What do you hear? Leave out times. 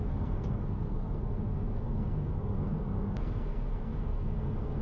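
Steady rumble of a moving car heard from inside its cabin: tyre and road noise with a low engine hum, plus two faint ticks.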